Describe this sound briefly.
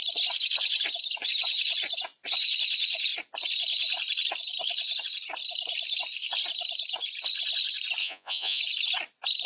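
Young black stork begging for food from the adult at the nest.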